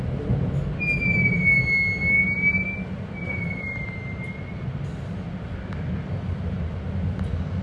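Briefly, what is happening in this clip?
Electric regional train heard from inside the carriage, rolling slowly with a steady low rumble.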